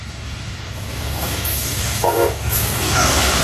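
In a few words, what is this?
passenger train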